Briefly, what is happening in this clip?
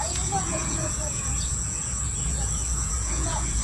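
Steady high insect drone of crickets or cicadas in a crop field.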